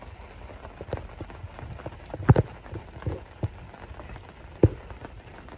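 Scattered raindrops landing one by one at an irregular pace, with two louder drops about two and a half and five seconds in.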